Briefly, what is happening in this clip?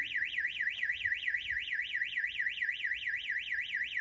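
Starline E96 v2 Solaris car alarm siren on a VW Transporter, set off by its impact sensor: a short thump as the van's window is pushed.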